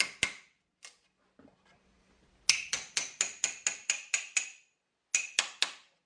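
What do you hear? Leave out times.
Hammer blows on an old meat cleaver held in a steel vise as its wooden handle is knocked off.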